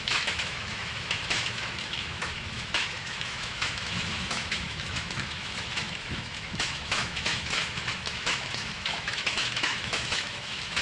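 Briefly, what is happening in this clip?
Hailstorm: rain and hailstones pelting the ground in a dense, steady patter with many sharp ticks of stones striking, over a low rumble.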